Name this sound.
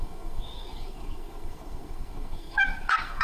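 wild turkey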